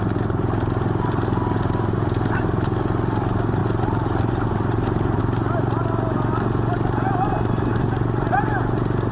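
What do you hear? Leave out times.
Bullock cart racing on a paved road: a pair of bulls' hooves clip-clop on the asphalt under the steady drone of a pack of motorcycles riding alongside, with men shouting and calling throughout.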